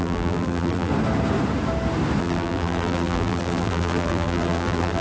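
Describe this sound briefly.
River water rushing and churning in the wake of a moving excursion boat, with wind buffeting the microphone and a steady low rumble underneath.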